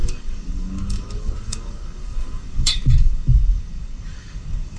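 Light metallic clicks and ticks of a steel feeler gauge blade being handled and slid against a piston ring in a cylinder bore of an aluminium engine block, checking the ring end gap. The sharpest click comes a little past halfway, followed by two low thumps.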